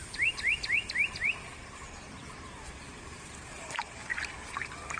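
A songbird sings a quick run of five rising whistled notes, about four a second. A sharp click follows about four seconds in, with a few short chirps after it.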